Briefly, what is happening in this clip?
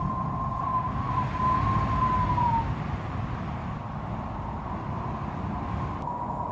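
Strong wind blowing over heavy sea surf.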